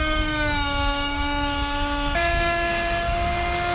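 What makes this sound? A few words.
router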